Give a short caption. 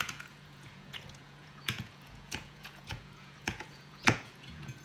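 Eating a lettuce and tomato salad.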